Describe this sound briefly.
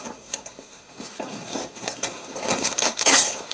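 Handling noise from a softbox being assembled: its support rods slid into the speed ring and fabric pockets, with scattered clicks, taps and scraping.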